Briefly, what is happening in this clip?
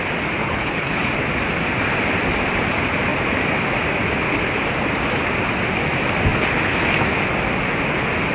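Whitewater rapids rushing close to a kayak, a steady noise of churning water with some wind on the microphone.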